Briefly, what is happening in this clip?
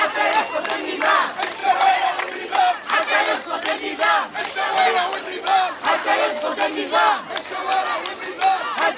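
Large crowd of protesters shouting slogans and clapping, many voices together over dense handclaps.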